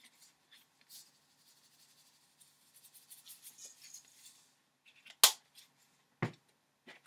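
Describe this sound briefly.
Salt canister and pepper tin being opened and handled.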